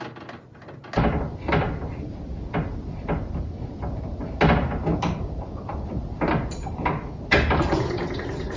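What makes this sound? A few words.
dripping water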